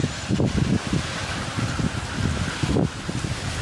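Wind buffeting the microphone: a steady low rumble that swells in gusts, with two brief stronger surges, one about half a second in and one about three seconds in.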